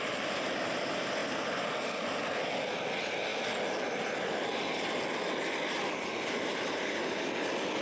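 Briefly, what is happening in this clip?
Gas roofing torch burning steadily and loudly as it heats torch-on bitumen felt for laying.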